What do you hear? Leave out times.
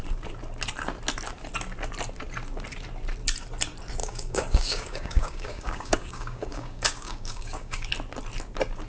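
Close-miked biting and chewing of chewy spicy sea snail meat, with many short clicks and smacks throughout.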